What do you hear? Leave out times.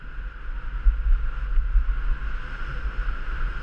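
Small drone's propellers buzzing steadily, with wind rumbling on the microphone.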